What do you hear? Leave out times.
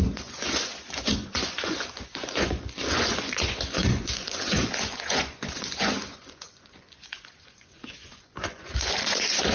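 Hands squishing, pressing and stretching thick glossy slime mixed with small beads, giving dense runs of sticky clicks and pops, broken by a few short pauses.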